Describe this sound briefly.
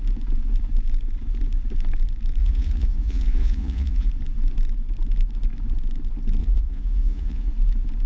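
Jeep driving off-road, heard from a microphone mounted outside on the driver's mirror: a continuous deep rumble of engine, tyres and wind buffeting the microphone, with scattered small knocks and clicks.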